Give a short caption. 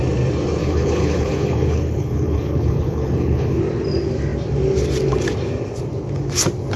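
Steady low rumble, with a few light clicks and rustles as printed photo cards are handled and shuffled.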